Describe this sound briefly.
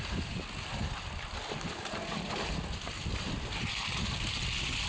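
Mountain bike riding down a muddy, leaf-strewn trail.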